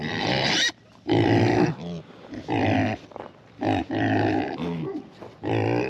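Idaho pasture pigs calling loudly, about five calls in a row, each under a second long with short gaps between: hungry pigs begging for their feed.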